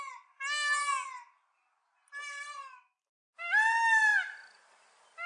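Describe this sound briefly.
Male Indian peafowl (peacock) calling: a series of short wailing calls, each rising and falling in pitch.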